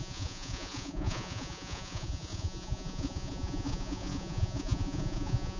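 Compressed-air paint spray gun hissing steadily as a coat is sprayed, with a brief break about half a second in when the trigger is let off.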